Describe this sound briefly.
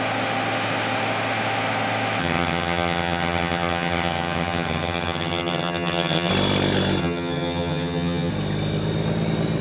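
Heavy farm machinery engine running steadily.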